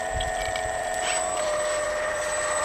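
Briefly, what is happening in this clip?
Hydraulic RC model excavator, a Liebherr 946 replica, working: a steady whine from its hydraulic pump, stepping in pitch a few times as the boom and bucket move.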